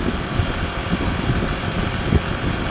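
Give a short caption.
Wind buffeting the microphone on a moving Honda ADV160 scooter, with the scooter's single-cylinder engine running steadily underneath.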